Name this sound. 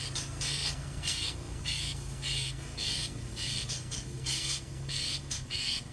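shrike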